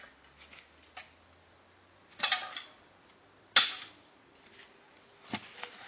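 A series of irregular sharp knocks and snaps, the loudest a sudden hit about three and a half seconds in that dies away quickly.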